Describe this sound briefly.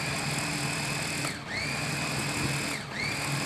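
Electric mini chopper pulsed on and off as it chops parsley: the motor whines up to speed at each press and drops out between them, about ten pulses.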